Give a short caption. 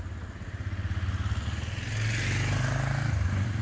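Street traffic rumble as a Bombardier Flexity 2 tram approaches on street-running track behind a car.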